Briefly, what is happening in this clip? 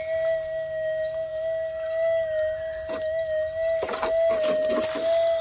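Minelab GPZ 7000 gold detector's threshold tone, a steady hum that wavers slightly a few times as the coil is swept over the dug hole; the wobbles could be ground noise rather than a target. Faint scuffs of the coil on the dirt.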